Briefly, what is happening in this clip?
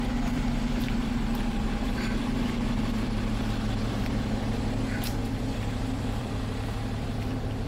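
Street traffic.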